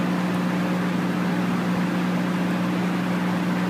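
Room tone: a steady background hiss with a low, even hum and no distinct sounds.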